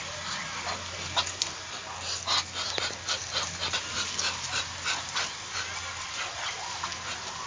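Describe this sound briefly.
Muscovy ducks calling: a run of short, breathy huffing calls in quick succession.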